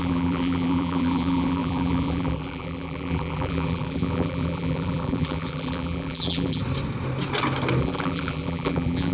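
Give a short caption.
JCB backhoe loader's diesel engine running under load while the backhoe arm digs and dumps soil.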